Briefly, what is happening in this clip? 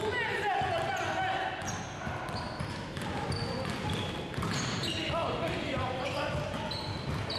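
Basketball game sounds on a hardwood gym floor: a ball bouncing, short sneaker squeaks, and indistinct players' voices, all echoing in a large hall.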